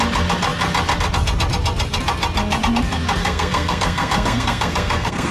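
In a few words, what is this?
truck engine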